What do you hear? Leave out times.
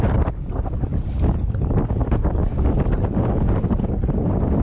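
Strong wind buffeting the microphone in gusts, over choppy pond water slapping and splashing against a paddled inflatable packraft.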